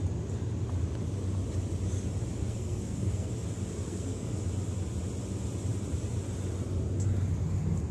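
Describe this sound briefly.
Steady low outdoor rumble with a faint hiss above it and no distinct events.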